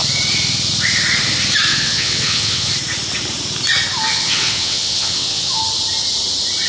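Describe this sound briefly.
Outdoor woodland ambience.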